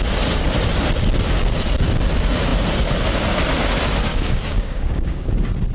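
Freight train passing close: a loud, steady rumble and rush of the wagons rolling over the rails, the hiss thinning a little near the end.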